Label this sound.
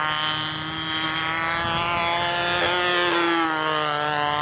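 model airplane engine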